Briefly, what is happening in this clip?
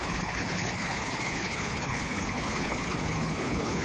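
Diesel engine of a KMB Volvo Olympian three-axle double-decker bus running as the bus pulls away from its stand and passes close by, with surrounding road traffic.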